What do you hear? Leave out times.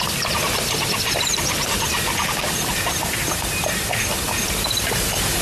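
A cheetah lapping water at a waterhole.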